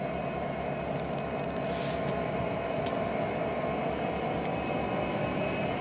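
Union Pacific 4333 diesel-electric locomotive moving slowly, its engine a steady low drone with an even throb, with a few faint clicks from the wheels and cars about a second or two in.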